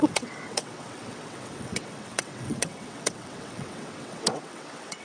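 Knife work on a large fish being gutted: a string of sharp, irregular clicks and small knocks over a faint steady hiss.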